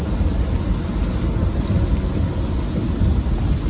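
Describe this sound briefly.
Steady low rumble of a car driving on a wet road, heard from inside the cabin, with a softer wash of noise above it.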